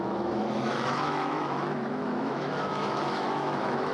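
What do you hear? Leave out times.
Several V8-engined BriSCA F1 stock cars running round the track, their engine notes rising and falling.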